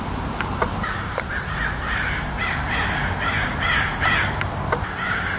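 Crows cawing harshly in a rapid, continuous series from about half a second in: mobbing calls at a perched owl. A few sharp clicks break in.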